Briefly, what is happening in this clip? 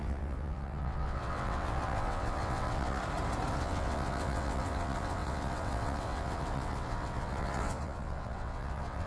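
1995 John Deere 8400 tractor's six-cylinder diesel engine running with a steady low drone.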